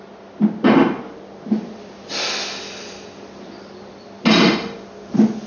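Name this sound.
barbell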